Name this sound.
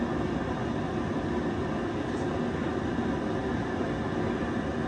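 jet engine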